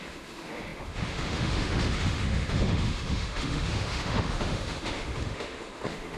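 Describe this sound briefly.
Mountain bike riding down a dirt trail: steady rushing noise of tyres on the ground and air past the bike.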